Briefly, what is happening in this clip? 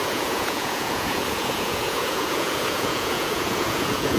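Swift, silty river rushing over rocks.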